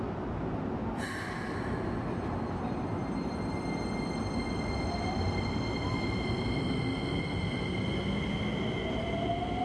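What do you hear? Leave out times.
Keikyu 1000 series stainless-steel electric train pulling out of the station, with running noise throughout.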